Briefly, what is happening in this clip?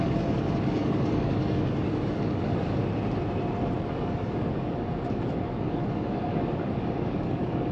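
Steady cab drone of a Kenworth T680 semi truck cruising on the highway: its Paccar MX-13 diesel engine and road noise, heard from inside the cab, with a faint steady whine.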